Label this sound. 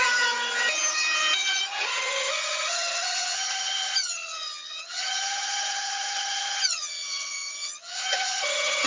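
thickness planer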